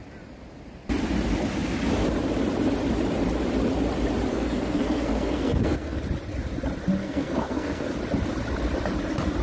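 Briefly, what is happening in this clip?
A small rocky mountain stream running steadily, with water splashing as roots are rinsed in a plastic basin, and a few short sharp knocks.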